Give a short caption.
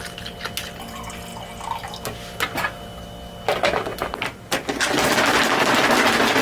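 Plastic packaging handled with light crinkles and clicks.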